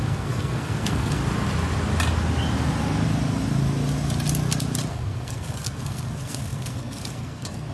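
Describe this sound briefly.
Road traffic passing close by.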